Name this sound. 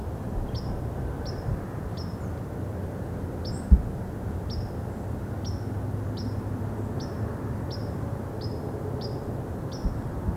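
bird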